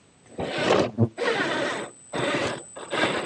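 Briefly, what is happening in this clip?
JDModel JDM-150 Desert Runner 1/10 scale RC crawler truck driving over pine needles and roots: its brushed electric motor and drivetrain whir as the tyres crunch along. The sound comes in several short bursts, each cut off suddenly by silence.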